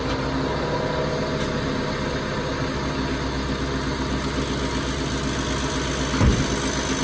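Car engine idling steadily, with a single low thump near the end.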